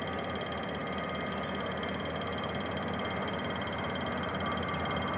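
GM GT22CW-2 diesel-electric locomotive's engine running under load as it hauls a passenger train away from a station, a steady rumbling drone that grows slowly louder as the locomotive approaches.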